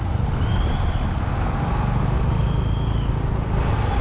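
Scooter running at low speed over a dirt lot, a steady low rumble with wind buffeting on a helmet-mounted microphone. Two short high beeps near the start and two longer high tones later sound over it.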